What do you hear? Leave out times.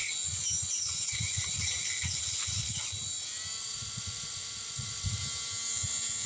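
Handheld rotary tool spinning a blue polishing wheel against copper wire on a wire-wrapped pendant.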